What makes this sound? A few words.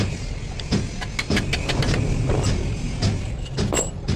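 hammer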